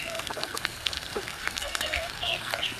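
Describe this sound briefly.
Close-miked chewing and lip-smacking of a mouthful of food, with many small wet clicks.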